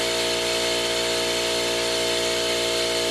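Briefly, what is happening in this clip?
Compressed air rushing through the venturi of a vacuum-type cooling-system refill tool, a steady loud hiss with a few steady tones, drawing a vacuum on the car's cooling system so that coolant can be pulled in.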